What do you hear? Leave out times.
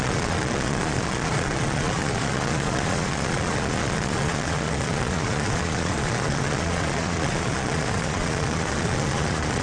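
Open-cockpit biplane's engine and propeller running steadily in cruising flight, with a low drone under an even rush of air, heard from a camera mounted on the airframe.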